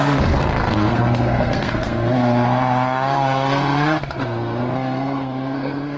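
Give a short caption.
Rally cars passing one after another at full throttle on a snow stage, their engines revving hard with gear changes audible as pitch steps.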